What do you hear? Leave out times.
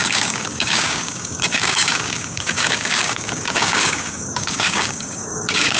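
Dry fallen leaves crackling and rustling as the leaf litter is scraped and pushed aside to uncover puffball mushrooms, in irregular bursts.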